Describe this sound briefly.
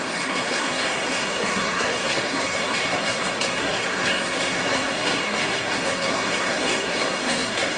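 Freight cars of a long manifest train rolling steadily past, steel wheels clicking over the rail joints in a continuous rumbling run.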